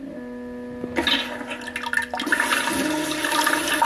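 Alpha Wave bidet seat's nozzle unit at work: a low electric hum for about the first second, then water starts spraying from the extended nozzle into the toilet bowl and runs as a steady hiss, the nozzle's self-cleaning rinse.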